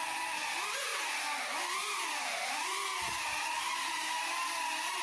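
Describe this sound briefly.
Small FPV quadcopter's motors and propellers whining, the pitch rising and falling as the throttle changes, while it flies on broken propellers.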